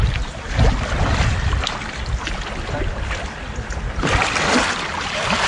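Water splashing as a capsized sea kayak is rolled back upright, the paddle sweeping the surface, with the stronger splashing about four seconds in. Wind rumbles on the microphone over the first two seconds.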